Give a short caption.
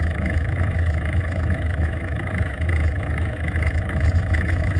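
Steady low rumble of wind and road vibration picked up by a GoPro camera on a bicycle rolling along a paved road.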